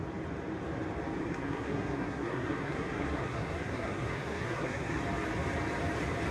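GWR Castle-class steam locomotive and its train approaching along the track, a steady rumbling noise that grows gradually louder as it comes nearer.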